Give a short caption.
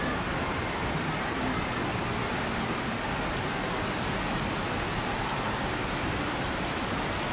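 Heavy rain falling steadily, a loud, even hiss with no let-up.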